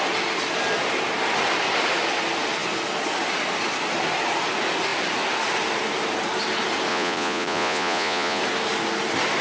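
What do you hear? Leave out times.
Steady machinery din of a salmon-processing line running, with a faint steady hum through it.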